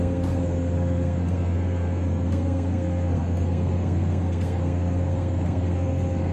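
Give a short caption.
Heavy machinery engine running close by at a steady speed: a deep, even drone with a constant higher whine over it.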